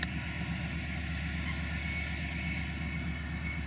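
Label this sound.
diesel locomotive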